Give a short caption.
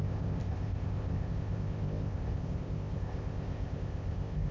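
GO Transit commuter train running along the track, heard from inside the coach: a steady low rumble of the wheels and running gear.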